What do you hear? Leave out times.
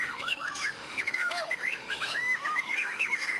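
White-rumped shamas (murai batu) singing against one another at a songbird contest: a dense, unbroken stream of quick rising and falling whistles, many notes overlapping at once.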